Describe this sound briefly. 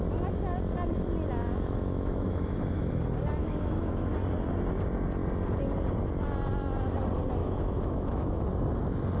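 Motor scooter running steadily at cruising speed, its engine hum mixed with heavy wind and road noise on the rider's microphone.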